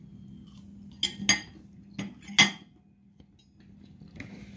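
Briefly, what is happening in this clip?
Steel knife and fork clinking and scraping against a ceramic plate while a sausage is cut up, a series of sharp clinks with brief ringing in bunches. A faint steady low hum runs underneath.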